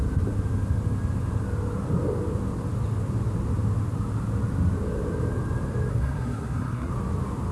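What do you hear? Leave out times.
Steady outdoor background rumble with light clicks and rustles of a tarot deck being handled and shuffled.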